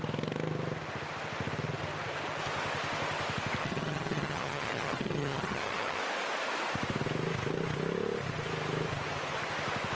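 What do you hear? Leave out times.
A Kawasaki dirt bike's engine running and revving unevenly as the bike is worked through the water, over the steady rush of a rocky stream.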